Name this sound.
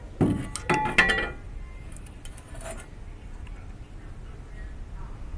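metal clink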